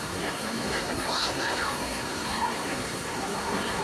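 Waterfall pouring into a pool, a loud, steady rush of water, with a crowd of bathers chattering and shouting over it; one high shout about one and a half seconds in.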